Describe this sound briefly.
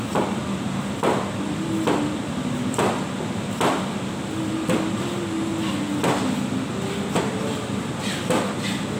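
Meat cleaver chopping through a cucumber onto a cutting board.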